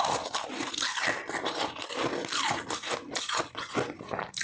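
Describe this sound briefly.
Ice being bitten and chewed: a dense, unbroken run of crunches and crackles as frosty ice chunks break between the teeth.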